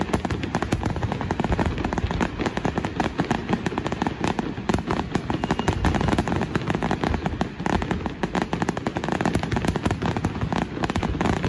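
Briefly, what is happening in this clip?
Fireworks display: a rapid, continuous barrage of aerial shell bursts, bangs and crackling, starting abruptly and loud throughout.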